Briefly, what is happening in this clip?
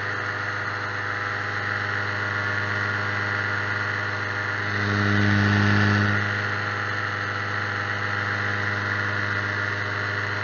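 Ultralight aircraft engine running steadily at constant pitch in flight.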